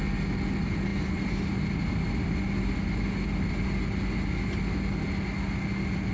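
Steady cabin noise of a Boeing 767-300ER taxiing, heard from a seat by the wing: the jet engines running at taxi idle as a constant low drone, with an even hiss of airflow over it.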